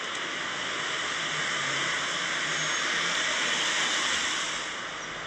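A steady rushing hiss, with no clear tone or rhythm, that swells slightly and then eases off about four and a half seconds in.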